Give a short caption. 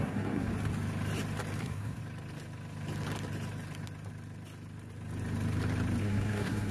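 Salt spreader running: a steady low hum from its drive with rock salt rattling and scraping through the hopper and being flung off the spinner.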